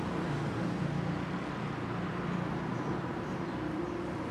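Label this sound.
traffic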